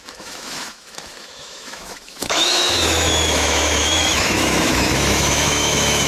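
Gas chainsaw run up to full throttle about two and a half seconds in and held at high speed, its pitch dipping slightly as it works, then let off near the end; quieter and uneven before that.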